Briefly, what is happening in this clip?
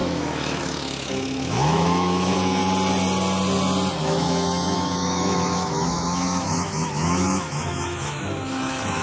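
Stihl backpack leaf blower engine revving.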